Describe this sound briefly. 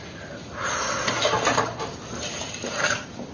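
A steel spoon clinking against steel dishes while sour lentil dal is served over rice.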